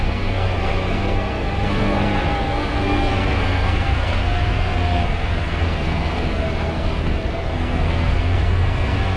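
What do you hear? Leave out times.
Suzuki Grand Vitara's four-cylinder petrol engine running at low speed.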